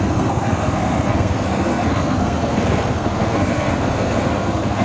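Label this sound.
butane torch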